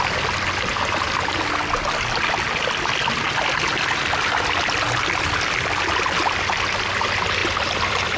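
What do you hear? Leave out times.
Pondless waterfall running: water splashing and trickling steadily over stacked boulders and river cobbles.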